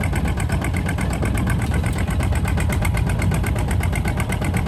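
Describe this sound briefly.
Kubota ZT 155 DI single-cylinder diesel of a walking tractor running steadily under way, pulling a trailer.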